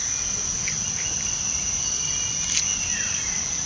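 Insects droning in one steady, high-pitched tone, with a few sharp clicks: one near the start and one about three-quarters of the way through.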